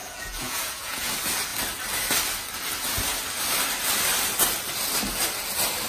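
Thin plastic wrapping crinkling and rustling as it is pulled off a speaker cabinet, a dense scratchy rustle that eases off near the end.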